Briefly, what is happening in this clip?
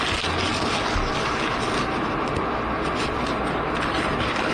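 Plastic packaging crinkling and rustling as it is handled.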